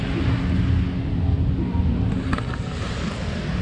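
Outdoor background rumble with wind buffeting the microphone and a steady low hum underneath, with a brief tick about two and a half seconds in.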